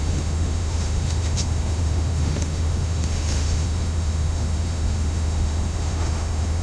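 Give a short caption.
Night insects chirring steadily in a high, pulsing chorus over a steady low hum, with a few brief rustles as the downed hog is handled.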